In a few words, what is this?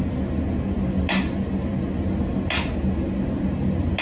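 metronome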